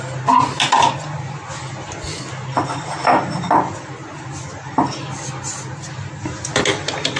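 Dough kneaded by hand in a glass bowl, with irregular knocks and clinks of the glass bowl against the countertop as the knuckles press down, in small clusters about half a second in, around two and a half to three and a half seconds in and near the end.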